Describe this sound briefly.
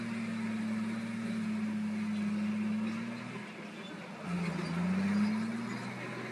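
Diesel dump truck engines running while the beds are raised to tip soil.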